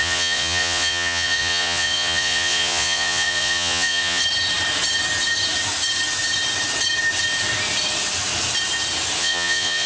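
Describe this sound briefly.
Miniature live-steam locomotive pulling passenger cars into a station, its steam hissing steadily.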